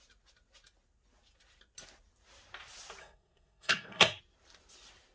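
Hand tools and metal parts handled on a steel workbench while an ABS sensor clamp is bolted up: light ticks and scraping rattles, then two sharp metallic clanks close together about four seconds in.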